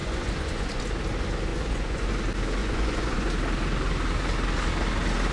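Steady low rumble of a motor vehicle engine running close by, over general street noise.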